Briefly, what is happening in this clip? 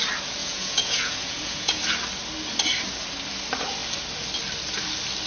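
Shrimp sizzling in hot oil in a wok, a steady frying hiss.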